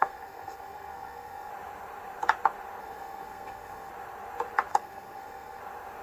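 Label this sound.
clicks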